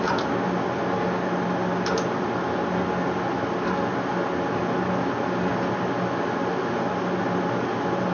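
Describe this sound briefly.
CNC drawing machine running as it draws with a fountain pen: a steady motor hum of several tones.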